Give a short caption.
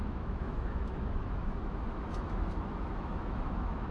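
Steady low rumble of distant city traffic.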